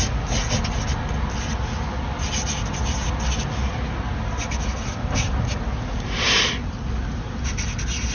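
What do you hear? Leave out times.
Sharpie felt-tip marker writing on paper: a long run of short, quick scratchy strokes as words are written out, over a steady low hum.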